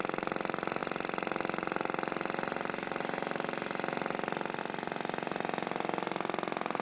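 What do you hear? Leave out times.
Miniature brass flame-eater (vacuum) engine running fast, its flame-gulping cylinder and flywheel making a loud, steady rapid chatter.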